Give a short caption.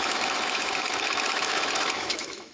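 Film projector running.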